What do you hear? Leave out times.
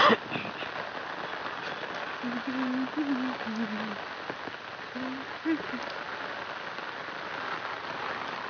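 Steady rain falling, an even hiss of drops on the wet road and vegetation.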